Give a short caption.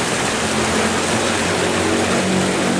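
River water rushing and splashing steadily over rocks at a small cascade.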